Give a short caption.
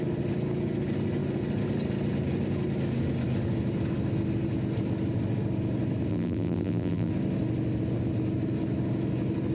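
Dirt-track race car's engine, heard from inside the car, running loud and steady at moderate throttle.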